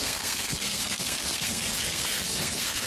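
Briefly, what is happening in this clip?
Steady crackling, pattering noise made of many fine ticks, like light rain on leaves.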